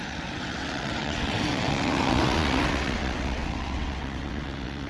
Soundscapes > Urban
The car driving by was recorded In Tampere, Hervanta. The sound file contains a sound of car driving by. I used an Iphone 14 to record this sound. It can be used for sound processing applications and projects for example.